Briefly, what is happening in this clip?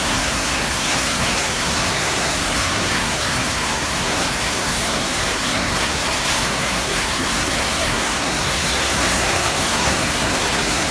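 Fast, muddy floodwater rushing and churning past a road edge, a loud, steady, unbroken rush of water.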